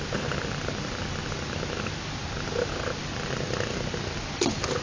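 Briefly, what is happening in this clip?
Domestic cat purring steadily.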